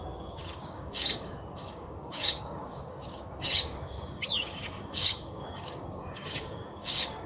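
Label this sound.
sparrow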